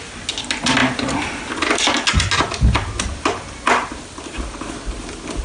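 Scattered small clicks and taps of a Torx T10 screwdriver working the screws that hold an iMac's display to its metal frame, with a dull thump right at the start.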